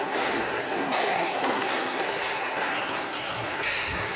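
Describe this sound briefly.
Squash being played: repeated sharp strikes of racket on ball and ball off the walls, echoing in the walled court, with short high squeaks of shoes on the wooden court floor.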